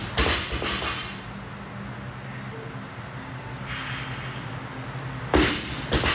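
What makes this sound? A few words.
barbell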